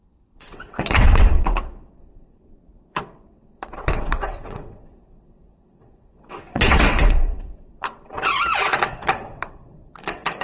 Doors, glass door, frame door, open, close, reverb, door creaking
creak, door, frame, glass, squeak, wood, wooden